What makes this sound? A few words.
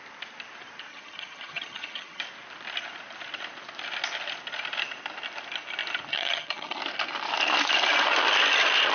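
ride-on toy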